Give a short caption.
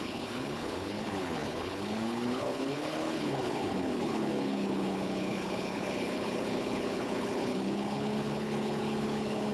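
Toyota 4K four-cylinder pushrod engine running on a newly fitted Weber 32/36 DGV twin-choke carburettor.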